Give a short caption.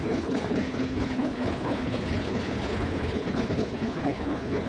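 Loaded coal hopper cars of a freight train rolling past in a steady rumble, wheels clicking over the rail joints.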